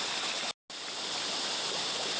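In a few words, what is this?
creek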